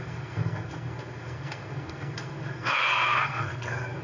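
A person's loud, short breathy rush of air, about half a second long and about three seconds in, over a steady low room hum with a few faint light ticks.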